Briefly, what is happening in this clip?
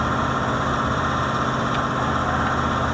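An engine idling steadily.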